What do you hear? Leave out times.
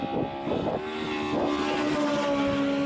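Ford Escort Mk2 RS rally car's engine revving hard as it accelerates through several gear changes towards the listener.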